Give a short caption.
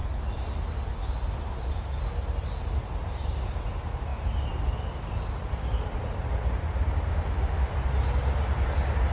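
Woodland ambience: a steady low rumble under a soft even hiss.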